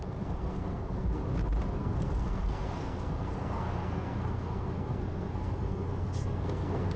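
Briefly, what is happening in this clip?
Car driving at highway speed, heard from inside the cabin.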